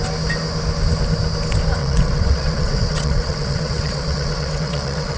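Engine of a truck-mounted borewell drilling rig running steadily at idle, a low even hum.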